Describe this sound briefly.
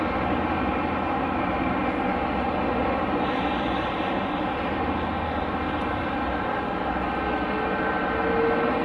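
Jet aircraft engines running steadily: a constant drone carrying a whine of several held tones, with no rise or fall in level.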